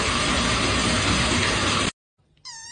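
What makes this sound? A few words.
kitten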